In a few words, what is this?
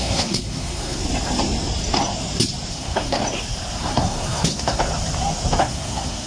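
steam locomotive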